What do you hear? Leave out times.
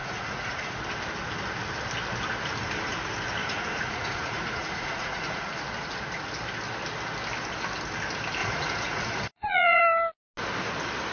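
A steady hiss of rain-like water noise.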